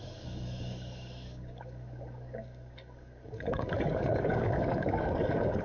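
Scuba regulator breathing underwater: a short hissing inhale about half a second in, then a loud rush of exhaled bubbles from about three and a half seconds in.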